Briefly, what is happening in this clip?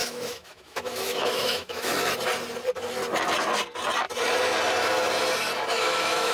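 Scroll saw cutting plywood with a flat No. 3 blade, a steady reciprocating buzz mixed with the hiss of its dust blower.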